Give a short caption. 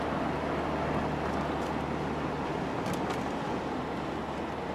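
GAZelle light van driving at road speed, heard from inside the cab: steady engine hum and tyre and road noise.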